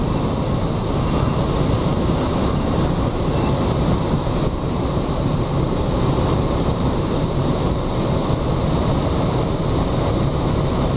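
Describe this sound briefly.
A-10 Thunderbolt II (Warthog) flying overhead, its twin General Electric TF34 turbofan engines heard from the ground as loud, steady jet noise with a thin steady whine in it.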